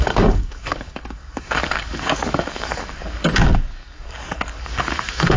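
Several knocks and thumps with small clicks between them, the loudest a little under three and a half seconds in.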